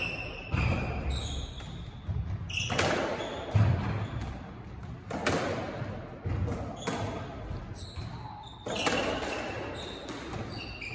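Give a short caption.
A squash rally.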